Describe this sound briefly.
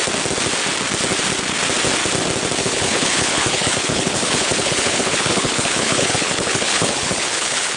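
Fireworks going off in a rapid, unbroken string of pops and crackles.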